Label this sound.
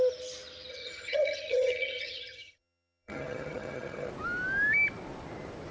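bird calls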